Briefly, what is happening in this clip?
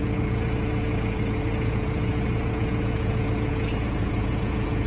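Tractor engine running steadily, a constant drone heard inside the cab.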